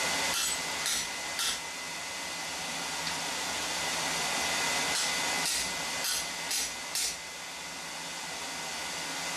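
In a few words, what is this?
forge hammering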